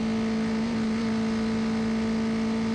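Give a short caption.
Formula 3 single-seater's engine heard onboard. Its pitch falls as the car slows for a corner.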